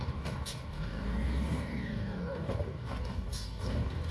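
Diesel engine of a WhiteGMC Amrep Octo automated side-loader garbage truck revving up to drive the side arm's hydraulics as the emptied recycling cart is brought back down to the curb. A whine rises and falls in pitch, and several clanks and knocks come from the arm and the plastic cart.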